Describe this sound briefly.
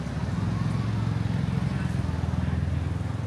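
Busy city street ambience: motor traffic running past and the chatter of a crowd of pedestrians, steady throughout.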